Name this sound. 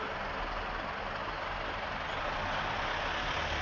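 traffic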